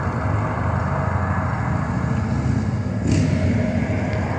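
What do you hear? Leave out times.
Jet airliner on approach, its engines a rumble and rising hiss with a steady whine, getting louder as it comes nearer.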